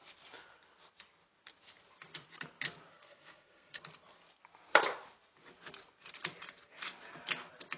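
Metal hand tools clinking and knocking at a rear brake caliper as the piston wind-back tool is worked loose and taken off. Irregular light clicks, one sharp clack about halfway through, then a quick run of clicks near the end.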